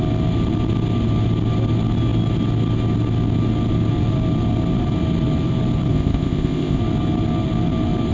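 Boeing 777-300's jet engines heard from inside the cabin over the wing, holding high takeoff power after spooling up: a loud, steady rumble under several steady whining tones.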